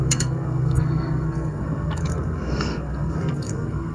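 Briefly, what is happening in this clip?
Close-miked chewing of soft black forest cake with whipped cream, with scattered sharp clicks, over a steady low hum.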